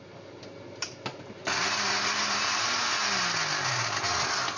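Countertop blender motor running for about three seconds, starting a little under two seconds in, its pitch falling as it slows down just before it stops.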